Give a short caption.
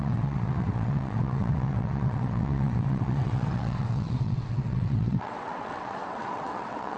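Mercedes-Benz SLS AMG E-Cell electric sports car driving, heard as a steady rumble of tyre and wind noise with no engine note.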